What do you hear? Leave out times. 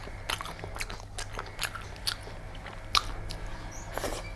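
Close-miked eating of curried snails by hand: sucking the meat from the shells and chewing.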